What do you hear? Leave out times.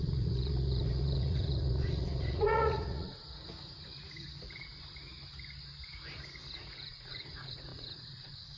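Forest insects chirring steadily.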